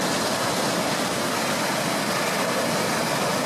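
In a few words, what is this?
ocean surf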